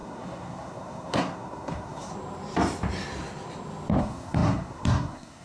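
A series of five sharp thumps, spaced out at first, then three in quick succession about half a second apart.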